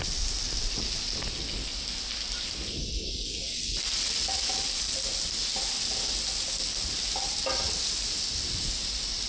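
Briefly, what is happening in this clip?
Chopped red onions sizzling steadily in hot oil in a non-stick kadai, freshly added to a mustard and cumin seed tempering, stirred with a spatula that taps the pan a few times.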